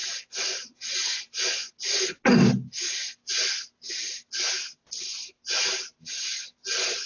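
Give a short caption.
A person breathing quickly and rhythmically.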